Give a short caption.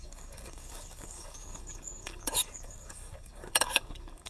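A person eating noodle soup with fork and spoon: soft chewing and mouth clicks.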